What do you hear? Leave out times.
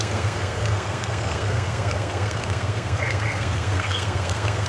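Steady rushing outdoor background noise with a constant low hum under it, and a few short high bird chirps scattered through it.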